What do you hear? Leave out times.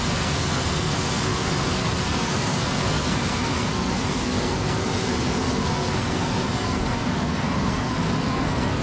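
Heavy farm machinery running steadily.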